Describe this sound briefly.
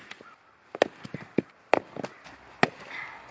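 Sharp wooden knocks, about seven at irregular intervals, as cut log rounds are set down and stacked on one another.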